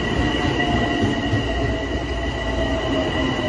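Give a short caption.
Metro-North M7 electric multiple-unit train pulling into the platform and slowing, with a steady high whine over the rumble of wheels on rail.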